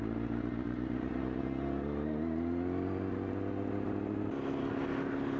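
Sport motorcycle engine running under way, rising in pitch about one and a half seconds in as it accelerates, then holding steady.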